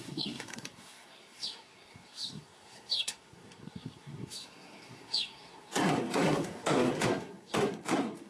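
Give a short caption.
Rubber mallet hammering a bed rail cap through a towel onto the side of a Ford F-250's truck bed, driving it into place.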